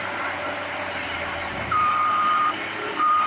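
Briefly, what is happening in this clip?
Caterpillar 938H wheel loader's diesel engine running steadily while working.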